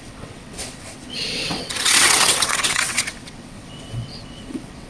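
Sheet of parchment paper crinkling as it is laid and smoothed over a T-shirt, in a burst of about two seconds starting a little over a second in.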